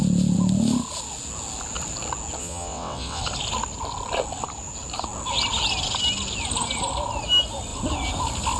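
Savanna ambience: birds chirping and calling over and over, with a steady high insect buzz underneath. A low rumble cuts off about a second in.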